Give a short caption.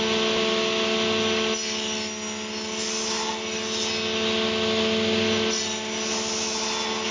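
Circular saw of a UKM-300 woodworking machine running at a steady pitch.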